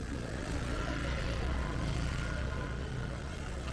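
A motor vehicle's engine running close by, a steady low hum that swells a little through the middle, with voices in the background.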